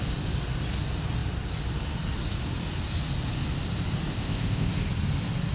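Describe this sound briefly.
Steady outdoor hiss with a low rumble, the noise of wind and handling on a moving handheld camera's microphone.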